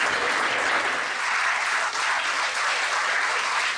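Audience applauding steadily, dense clapping.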